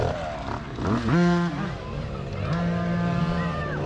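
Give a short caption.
Mini dirt bike engines revving up and down.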